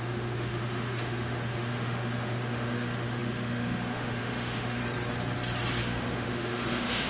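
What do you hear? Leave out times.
Drum coffee roaster running with a steady low hum from its motors and fans. A few faint, brief hisses sound over it.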